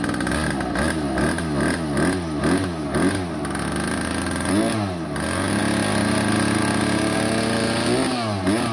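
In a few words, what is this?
scooter engine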